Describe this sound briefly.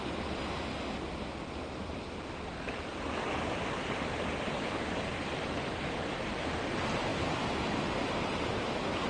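Ocean surf: a continuous rush of breaking waves and whitewater, swelling slightly a couple of times.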